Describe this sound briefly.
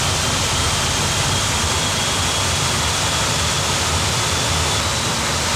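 Pratt & Whitney PW1100G turbofan being dry-cranked by its air starter, with no fuel and no ignition, to purge residual fuel, heard from the cockpit. A steady rushing noise carries a faint whine that rises slowly in pitch as the core spins up.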